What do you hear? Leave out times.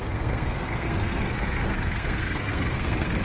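Diesel vehicle engine idling with a steady low rumble, amid street traffic.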